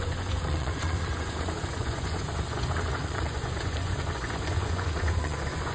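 Spicy mutton curry (rassa) boiling in a steel pot, bubbling steadily with fine crackles, over a steady low hum.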